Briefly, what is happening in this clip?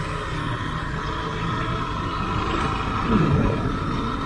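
Motorcycle running steadily at low road speed, engine and road noise heard from the rider's position.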